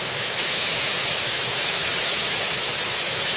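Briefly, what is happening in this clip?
Waterfall: a steady rush of falling water.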